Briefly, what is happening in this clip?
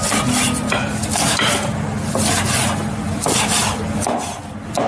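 A steel Chinese cleaver chopping garlic shoots on a plastic cutting board: about ten separate knocks, unevenly spaced, over a steady low hum.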